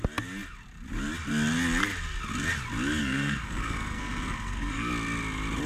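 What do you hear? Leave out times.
Two-stroke enduro dirt bike engine revving up and down over and over under hard throttle, with clattering and scraping from the bike over rough ground.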